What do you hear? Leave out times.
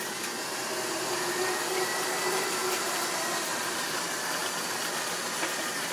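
Tri-ang and Lima OO-gauge model trains running on sectional track.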